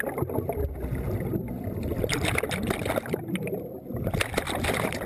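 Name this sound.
scuba bubbles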